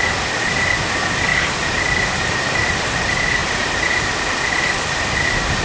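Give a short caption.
Crickets chirping in a steady, evenly pulsed rhythm, with a soft breeze rumbling on the microphone now and then.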